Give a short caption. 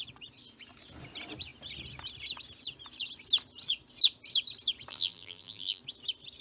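Newly hatched chicken chicks peeping in a brooder.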